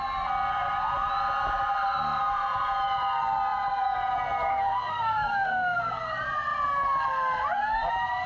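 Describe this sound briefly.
Several emergency-vehicle sirens wailing at once, their rising and falling tones overlapping out of step, over the low rumble of a motorcycle engine and road noise.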